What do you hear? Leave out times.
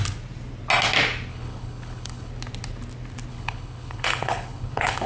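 Cracked touchscreen glass of an iPad 4 being pried and lifted off its frame with a metal pick: scattered scrapes, crackles and clicks of glass, adhesive and tool.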